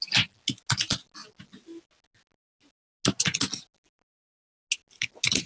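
Computer keyboard keys clicking as a word is typed, in three short bursts of keystrokes with pauses between them.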